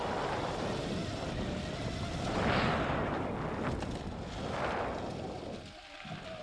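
Heavy wind rush buffeting the microphone of an electric dirt bike riding at speed, swelling twice and easing near the end, with a faint electric motor whine that rises and falls in pitch beneath it.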